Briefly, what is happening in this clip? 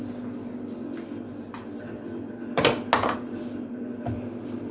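Hands working pieces of dough on a wooden board: soft handling with a few short taps and knocks.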